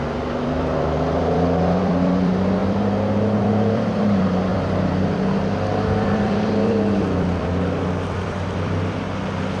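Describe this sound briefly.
Heavy diesel engine of Komatsu quarry earthmoving machinery working.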